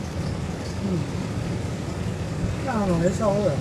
riding in a Jeep, driving down calle Enramada, one of the main shopping streets in Santiago
Santiago de Cuba, 6 December 2003